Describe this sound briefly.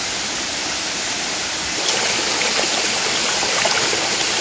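Forest stream running.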